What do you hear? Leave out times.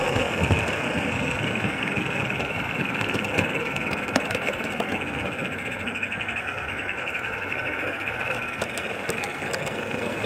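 Ride-on miniature railway train running along its track, heard from a riding car: a steady mechanical running noise with a steady hiss-like band on top and scattered sharp clicks from the wheels and track.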